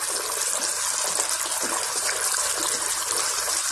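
Thick egg curry gravy simmering in a pan, a faint steady bubbling and hiss.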